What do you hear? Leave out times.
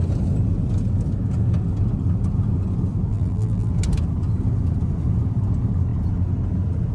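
Inside the cabin of a passenger van driving along a road: steady, loud, low engine and road rumble, with a couple of light clicks.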